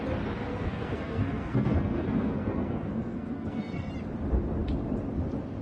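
Thunder rumbling through steady heavy rain, with the rumble swelling at the start. A short, high, wavering animal call sounds once about four seconds in.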